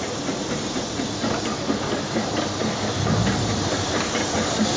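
Double Fairlie steam locomotive moving slowly on narrow-gauge track, hissing steam, with scattered clicks and knocks from the wheels and motion; it gets gradually louder as it draws near.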